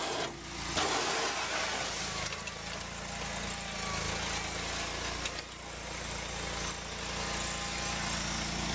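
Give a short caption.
Small engine of a John Deere garden tractor running steadily as the tractor drives with a front-end loader.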